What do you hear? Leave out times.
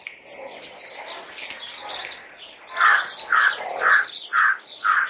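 Birds calling.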